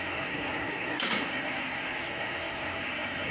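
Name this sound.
bolts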